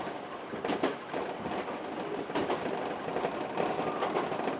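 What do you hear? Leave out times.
Hankyu electric commuter train running, heard from inside at the front. The wheels clack over rail joints and points at irregular intervals, with a few brief squeals from the wheels.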